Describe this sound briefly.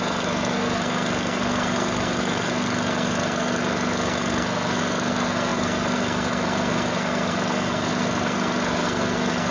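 Cine film projector running, a steady whirring hum that does not change.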